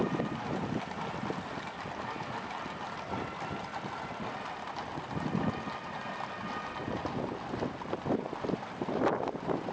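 Road vehicles driving past in traffic: a steady, noisy rumble that swells and eases irregularly.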